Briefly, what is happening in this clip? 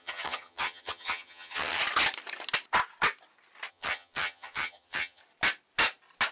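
Long-handled machete chopping and splitting green bamboo: many sharp blows and cracks in quick, uneven succession. After a short pause they give way to lighter, scattered knocks of bamboo poles and hand digging in earth.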